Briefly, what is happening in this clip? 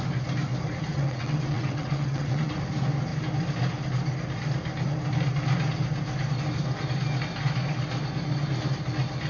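Portable drum concrete mixer (molen) running with a steady, unbroken low drone.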